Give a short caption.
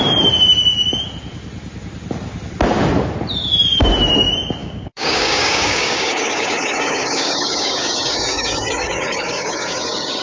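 Fountain fireworks spraying sparks with a steady high-pitched hiss.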